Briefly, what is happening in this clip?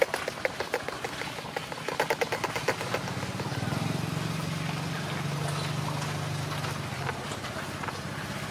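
A small engine running.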